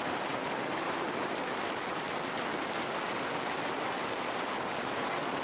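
Hail and heavy rain pelting down: a steady, dense hiss made of countless small hits.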